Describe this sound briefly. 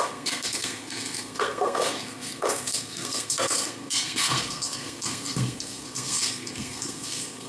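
Spatula scraping chopped onion out of a bowl into a wok and stirring it in the pan: irregular clinks and scrapes of the utensil against bowl and pan.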